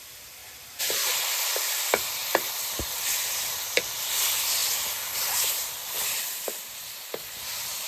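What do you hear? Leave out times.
Food frying in a hot pan.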